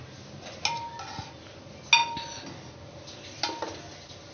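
A spoon knocking against a steel pot while stirring curdled milk and whey. It clinks three times, about a second and a half apart, each clink ringing briefly.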